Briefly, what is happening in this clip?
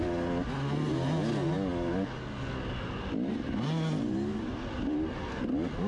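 Dirt bike engine revving hard, its pitch climbing and dropping again and again as the rider works the throttle and gears at speed, with brief dips when the throttle is rolled off.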